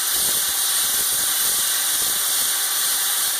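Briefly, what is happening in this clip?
Slurry blaster running continuously: a loud, even hiss of compressed air, water and abrasive from the blast nozzle stripping paint off concrete, with an engine running steadily underneath.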